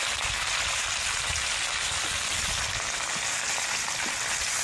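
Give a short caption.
Pieces of rohu fish sizzling steadily as they shallow-fry in oil in a metal karahi.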